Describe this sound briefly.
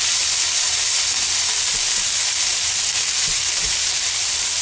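Köfte meatballs sizzling steadily as they cook over the heat, with a few light clicks.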